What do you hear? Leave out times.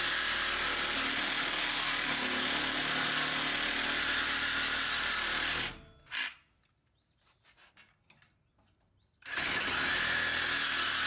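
DeWalt cordless reciprocating saw cutting through a galvanized steel trailer tongue in two long runs.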